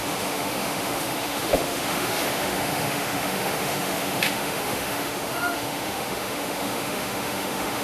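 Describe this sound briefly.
Steady roar of a large commercial gas stove burner with a low hum, under a pan of braise cooking.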